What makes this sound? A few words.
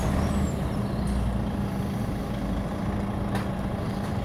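truck engine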